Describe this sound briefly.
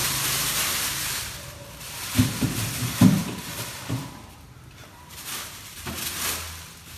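Plastic refrigerator shelves and drawers being handled, knocking and clattering a few times.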